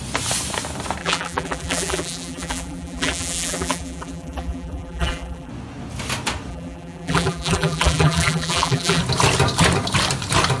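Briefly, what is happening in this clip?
Bare hands salt-rubbing slimy conger eel pieces in a stainless steel bowl: a fast, continuous wet squelching and slapping as the slime is worked off the skin.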